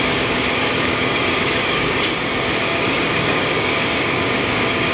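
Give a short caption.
A hand hammer beating on a spanner at the bowl of a ship's centrifugal oil purifier during reassembly.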